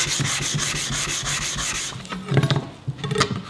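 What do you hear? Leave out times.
Sandpaper rubbed rapidly back and forth over the flat of a Sugimoto kitchen knife's steel blade, sanding off the old patina. A few knocks come first.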